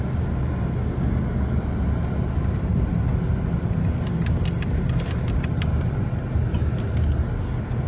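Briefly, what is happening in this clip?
Car driving slowly, its engine and tyre noise a steady low rumble heard from inside the cabin.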